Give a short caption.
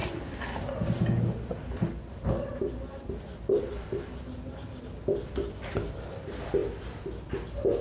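Marker pen writing on a whiteboard.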